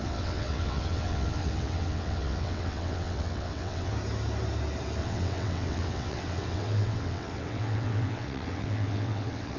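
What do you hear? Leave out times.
Wright Eclipse SchoolRun bus heard from inside near the back while driving.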